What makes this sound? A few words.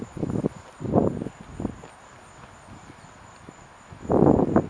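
footsteps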